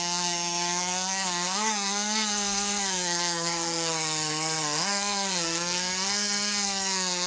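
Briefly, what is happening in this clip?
Stihl MS500i fuel-injected chainsaw with an expansion chamber pipe cutting through a hard log at full throttle, the engine holding a steady high pitch that sags slightly and recovers as the chain bites.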